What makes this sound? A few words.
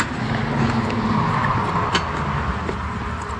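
carburetor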